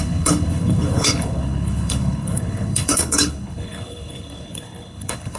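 Metal knitting needles clicking against each other as stitches are worked: several sharp, irregularly spaced clicks, with a quick run of three a little past halfway, over a steady low hum.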